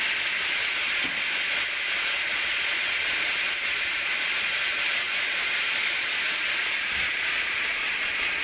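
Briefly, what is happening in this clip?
Band sawmill running steadily with an even, high hiss-like whir, with a few faint knocks as a squared teak beam is shifted on the carriage.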